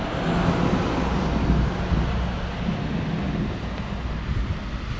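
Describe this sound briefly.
Outdoor street ambience.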